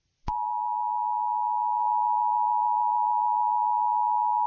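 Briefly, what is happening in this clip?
Emergency Alert System header.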